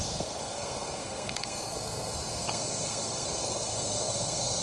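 Steady high-pitched drone of insects in the trees around the green, with a single sharp click about one and a half seconds in.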